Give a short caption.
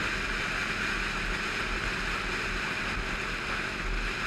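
Motorcycle engine running steadily at cruising speed, heard from on the moving bike, with wind rumbling over the microphone.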